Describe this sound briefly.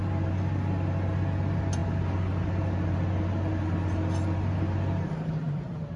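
Tractor engine running steadily while towing a disc harrow.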